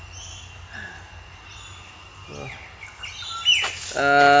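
Birds chirping faintly over a low steady background hum, with a falling bird call about three and a half seconds in. Near the end a man's voice starts up, louder than everything else.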